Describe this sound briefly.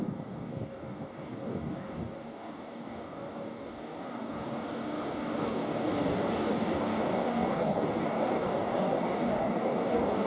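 ÖBB class 1116 Taurus electric locomotive passing with a steady whine.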